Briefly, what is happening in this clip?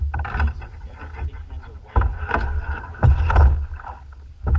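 Choppy lake water splashing and lapping against a plastic fishing kayak's hull in uneven surges, over a heavy low rumble of wind on the microphone.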